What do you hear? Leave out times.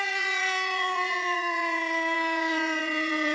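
Loud civil-defence warning siren winding down: its steady high wail starts at once to fall in one long, slow, smooth glide of pitch.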